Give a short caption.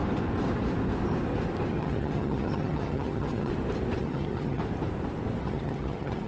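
Bombardier M7 electric multiple-unit train pulling away down the track, its wheels clicking over the rails, the sound fading steadily as it moves off.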